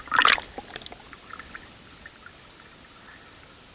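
Seawater sloshing against a camera held at the surface, one short splash about half a second in, then a few faint ticks of water and near quiet.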